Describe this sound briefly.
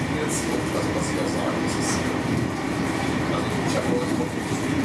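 Intercity train running at speed, heard from inside behind the driver's cab: a steady rumble of wheels on rail with scattered sharp clicks as the wheels pass over the track.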